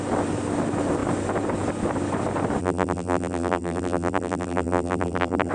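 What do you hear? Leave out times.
Motorboat engines running at speed as a steady drone, with wind buffeting the microphone and water rushing past the hull.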